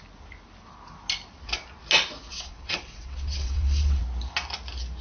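AA batteries being pushed into a plastic battery holder, a few quiet, sharp clicks and rattles as they seat against the spring contacts. There is a soft low rumble of handling in the middle.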